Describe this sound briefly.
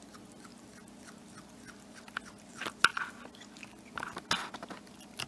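A cat biting and chewing on a quadcopter's motor and plastic frame arm: faint clicks and crunches of teeth.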